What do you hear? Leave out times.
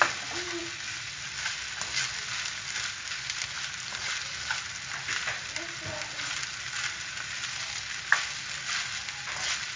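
Fried rice with chicken and vegetables sizzling steadily in a frying pan while being stirred and tossed with a plastic spatula, with a few sharp knocks of the spatula against the pan.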